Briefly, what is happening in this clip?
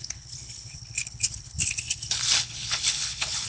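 Grass and dry stalks rustling and crackling in short, irregular bursts as hands and bare feet push through a wet grassy field.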